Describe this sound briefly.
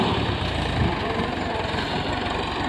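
Mahindra 475 DI tractor's diesel engine running under load while it pulls a disc harrow, the steel discs churning through soil and grass.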